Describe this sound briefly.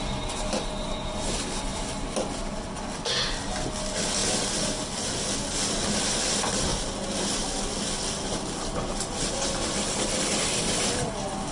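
Australian Shepherd puppies moving about and playing with toys on a hard floor: light patter and small knocks.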